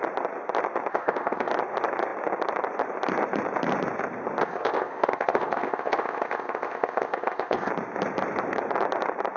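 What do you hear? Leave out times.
Fireworks grand finale: a dense, unbroken barrage of shell bursts and crackle, the reports so rapid they run into one another like machine-gun fire.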